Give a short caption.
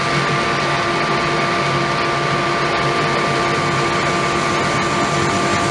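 Ultrasonic cleaning tank running with water circulating through it.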